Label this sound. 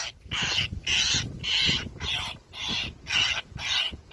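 Indian roller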